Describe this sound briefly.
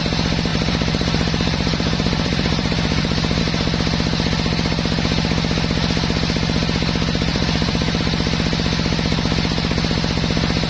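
Homemade table circular saw running with no wood in the blade: a steady, unchanging machine hum.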